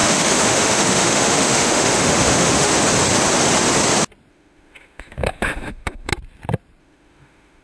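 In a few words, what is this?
rapids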